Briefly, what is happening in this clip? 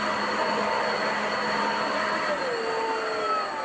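80 mm water-jet thruster running hard in a test tank: a steady high motor whine over the rush of churning, spraying water.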